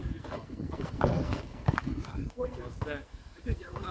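Outdoor pickup basketball on a concrete court: men's voices calling out over players' footsteps, with a couple of sharp knocks about one and two seconds in.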